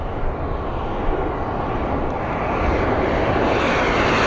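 Radio-controlled model jet's turbine engine flying past: a steady rush with a thin high whine, growing louder toward the end as it comes closer.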